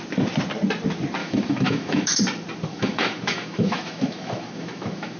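Golden retriever moving about on a hard floor, its claws making irregular light clicks and scuffs, with small knocks as it noses into a wooden crate and pulls something out.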